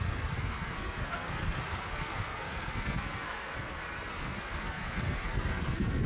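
Heavy monsoon rain pouring steadily onto a flat rooftop and the streets around it, an even hiss with a low, uneven rumble underneath.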